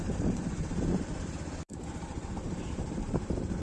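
Wind rumbling on a phone microphone, mixed with road noise. The sound cuts out for an instant about halfway through, then carries on.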